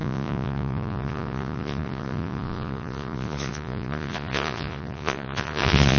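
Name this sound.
motorcycle engine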